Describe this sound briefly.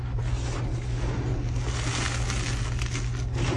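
Handfuls of crushed, dyed gym chalk powder and small chunks being scooped and squeezed in bare hands: a dry, gritty crunching and crumbling, full of small clicks as pieces break, coming in repeated swells with each squeeze.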